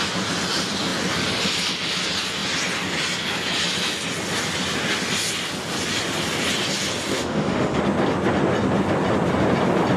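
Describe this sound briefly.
Steam-hauled passenger train running on the rails with a steady rumble and clatter of wheels.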